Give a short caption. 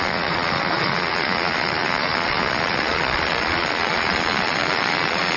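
Small mountain creek rushing steadily over rocks.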